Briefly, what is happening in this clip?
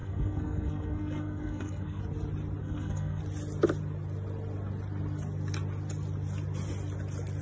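A steady low hum, with a few sharp crunches here and there as sheep bite into whole carrots.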